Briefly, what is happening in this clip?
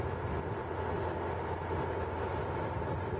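Passenger ferry's engine running with a steady drone as the boat cruises along the river, a low hum under a constant mid-pitched tone.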